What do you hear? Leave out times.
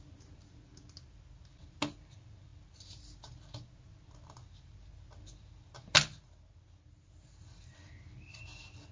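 Hands handling plastic shotgun shell wads and a pair of pliers on a rubber mat: scattered light plastic clicks and rustles, with a few sharper taps as parts are set down or knocked together.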